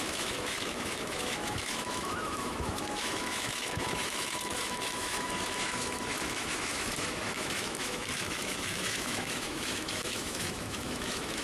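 A small wood cooking fire crackling, with dense irregular snaps and ticks over a light hiss, mixed with the crinkle of a plastic noodle packet being handled.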